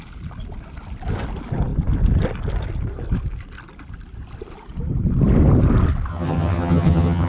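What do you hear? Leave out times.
Shallow river water sloshing and splashing as bags of bangongon snails are swished and rinsed in it, with gusts of wind buffeting the microphone.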